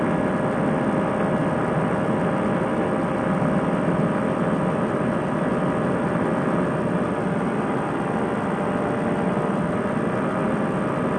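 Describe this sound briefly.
Fresh Breeze Monster two-stroke paramotor engine and propeller running steadily at cruise power in flight, a constant drone with no change in pitch.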